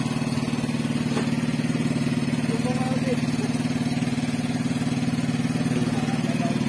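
A small engine running steadily at an even, unchanging speed, a constant low hum.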